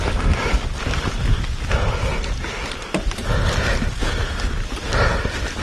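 Nicolai Geometron G1 mountain bike riding down a rough trail: tyres rumbling and the bike clattering and knocking over bumps, with wind buffeting the camera microphone.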